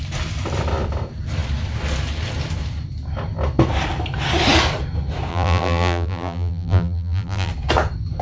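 A long cardboard box being handled, slid and turned over on a wooden tabletop: rubbing and scraping, loudest about four to five seconds in, with sharp knocks near four seconds and near the end.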